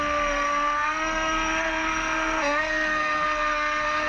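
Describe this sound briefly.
Radio-controlled boat's motor heard from on board at low, steady throttle: a constant whining tone over water noise.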